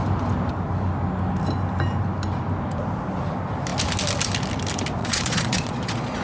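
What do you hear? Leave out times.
Household handling noises over a steady low room hum.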